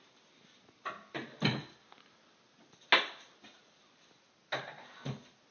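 Skateboards being set onto the wooden rungs of an oak wall rack: several hard wooden knocks and clacks in small groups, the loudest about two and a half seconds in.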